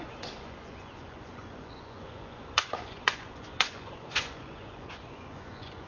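Rifle being handled in an inspection drill: four sharp clacks about half a second apart a little before the middle, with a fainter one after.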